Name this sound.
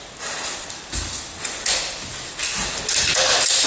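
dog claws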